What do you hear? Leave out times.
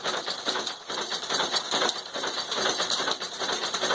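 Old Ruston-Hornsby-type desi diesel engine running a flat-belt drive to a chakki flour mill: a loud, continuous, dense clatter of the engine, spinning pulleys and slapping belts.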